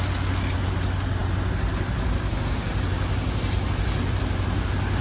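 Tour boat's engine running steadily underway, a constant low drone with an even rushing noise over it.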